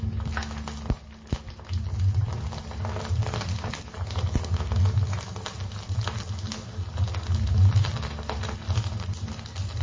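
Sabudana papad frying in hot oil: a dense, steady sizzling crackle as the sago pearls puff up, over a low hum.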